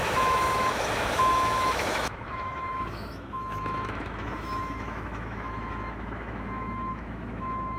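Bobcat E50z mini excavator's reversing alarm beeping about once a second over its running engine. The machine noise is loud at first and drops quieter about two seconds in, while the beeps go on steadily.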